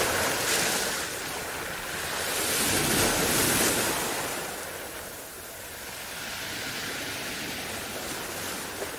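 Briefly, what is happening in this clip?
Ocean surf.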